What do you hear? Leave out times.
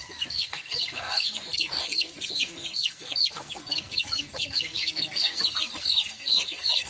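Backyard chickens calling: a steady stream of quick, high, falling peeps runs throughout, with clucking underneath.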